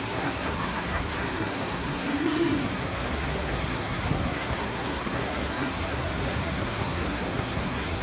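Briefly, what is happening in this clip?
A small waterfall splashing steadily onto rocks.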